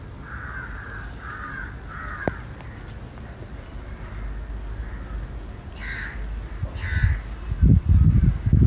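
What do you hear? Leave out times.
Crows cawing off and on, in short series of harsh calls. A few sharp clicks.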